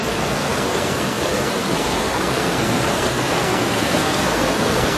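Steady rushing of a torrent of floodwater pouring down a street.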